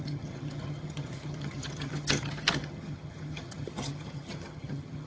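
Black Russian terrier puppies scuffling and rustling about on a blanket, with two sharp scratchy noises about two seconds in, over a steady low hum.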